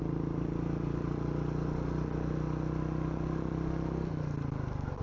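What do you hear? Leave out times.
Motorcycle engine running steadily while riding.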